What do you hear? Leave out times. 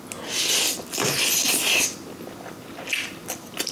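Close-up eating sounds.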